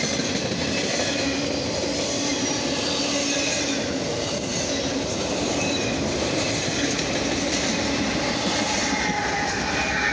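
Intermodal freight train rolling past close by: a steady rumble of steel wheels on rail, with clickety-clack over the rail joints and faint high wheel squeal. Near the end, BNSF diesel locomotives go by.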